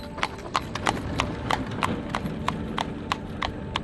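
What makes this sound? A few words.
horse hooves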